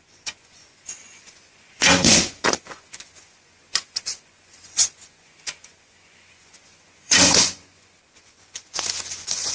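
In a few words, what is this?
recurve bow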